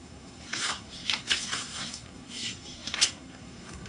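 Sheets of printed paper rustling in a few short brushes as pattern pages are sorted and handled.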